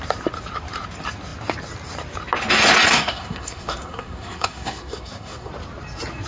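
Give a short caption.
Kitchen handling sounds: scattered light knocks and clinks of utensils and cookware.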